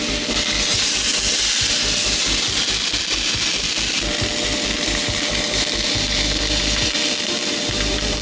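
Seasoned tuna loin sizzling as it sears in a hot ridged grill pan. The sizzle is steady and flares louder briefly about one and a half seconds in.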